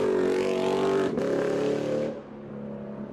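Lexus IS F's V8 engine driving past under throttle, its note dipping twice and then dropping away sharply about two and a half seconds in.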